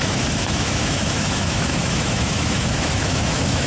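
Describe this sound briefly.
Brush-and-cardboard bonfire burning with a steady rush.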